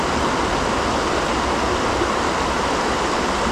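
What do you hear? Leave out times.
Steady, unbroken rushing of a mountain stream's running water.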